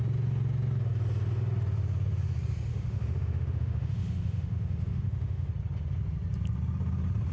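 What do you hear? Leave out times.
Honda Pioneer 1000-5 side-by-side's engine running under load while climbing a steep, rough dirt trail, heard from the driver's seat, its pitch rising and falling with the throttle.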